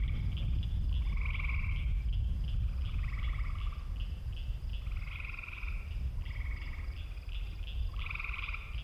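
A chorus of frogs calling: short trilled calls about half a second long, several voices overlapping and coming every second or so, over a faster, higher-pitched pulsing chorus. A steady low rumble runs underneath.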